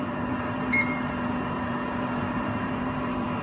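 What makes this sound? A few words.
coordinate measuring machine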